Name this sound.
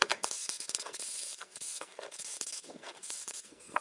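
air blow gun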